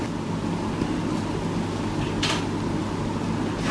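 Brief sharp clicks and scrapes of a metal podiatry instrument on a toenail, the clearest about two and a half seconds in and another near the end, over a steady low hum.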